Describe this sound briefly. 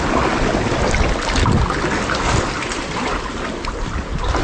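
Sea kayak being paddled: the paddle blades dip and splash, and water washes along the hull, with gusts of wind rumbling on the microphone now and then.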